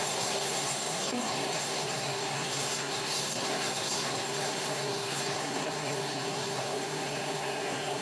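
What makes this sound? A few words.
router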